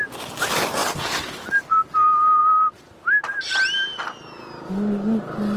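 A person whistling a short tune: a few clear notes held level, with a louder note that slides up about two-thirds of the way through. A brief rustle comes about half a second in.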